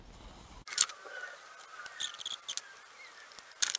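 Small brush dabbing and dragging U-Pol Grey Stripe brushable seam sealer into the seams of a primed steel floor pan: a few short, sticky scrapes and dabs, with a faint wavering squeak.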